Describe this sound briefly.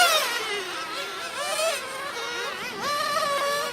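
Motors of several radio-controlled 1/10-scale touring cars buzzing at high pitch.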